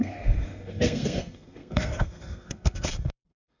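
Handling noise: rustling and scraping with a cluster of sharp clicks and knocks near the end, as a freshly printed plastic part is taken from the printer and moved. The sound cuts off abruptly to silence shortly before the end.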